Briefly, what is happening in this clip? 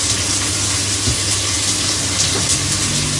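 Sliced red onions frying in coconut oil in a pot, a steady sizzling hiss.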